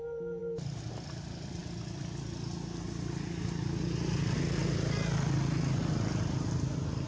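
A flute tune breaks off suddenly about half a second in, giving way to a motor engine running steadily, growing louder toward the middle and easing slightly near the end.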